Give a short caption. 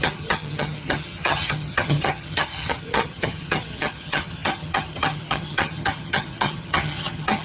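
Kothu parotta being chopped on a flat iron griddle with steel blades.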